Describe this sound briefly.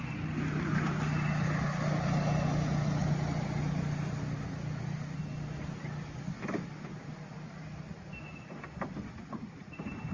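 A motor vehicle passing by.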